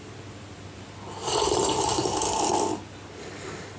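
A person slurping a drink from a glass mug: one noisy slurp about a second and a half long, starting just over a second in.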